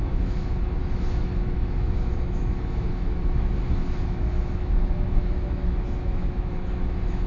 Su'ao Township, Yilan County - Local Train
from Su'aoxin Station to Dongshan Station, Binaural recordings, Zoom H4n+ Soundman OKM II